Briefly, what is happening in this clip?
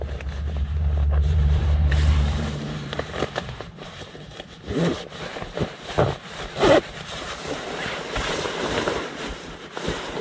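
Rustling and scraping of a padded jacket and seat fabric as someone shifts about in a car seat, with a few sharp knocks and bumps.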